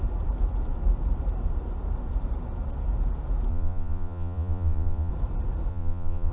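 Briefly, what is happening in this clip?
Car driving on a wet road, heard from inside the cabin: a steady low rumble of tyres and engine that swells and eases a little, with a few faint clicks.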